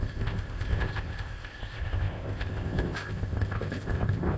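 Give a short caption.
Wind rushing over the microphone of a mountain bike's camera on a fast dirt-trail descent, with the tyres rumbling over dirt and stones and the bike rattling and clicking on the rough ground.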